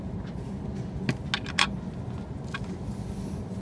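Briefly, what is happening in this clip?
Swivel knife cutting along traced lines in leather, a faint scraping, over a steady low hum.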